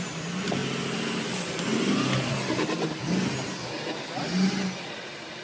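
Off-road truck engine revving hard in rising and falling bursts as it claws up a steep dirt bank, with a few sharp knocks in the first half.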